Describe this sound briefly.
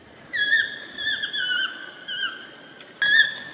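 Yellow-throated toucan calling.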